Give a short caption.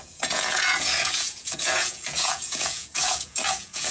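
A spatula stirring dry rice as it toasts in oil in a clay cazuela.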